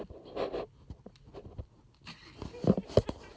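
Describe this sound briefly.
Handling noise from a phone being moved about while it records: a few sharp knocks.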